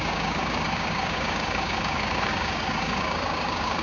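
Bus engine idling steadily.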